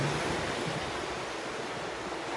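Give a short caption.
Surf washing onto a sandy beach: a steady hiss of small breaking waves that swells gently in loudness, with wind buffeting the microphone in low rumbles.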